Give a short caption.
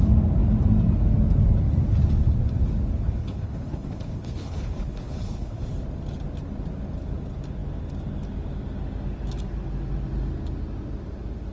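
Car driving: a low engine and road rumble that eases off to a quieter hum for most of the time.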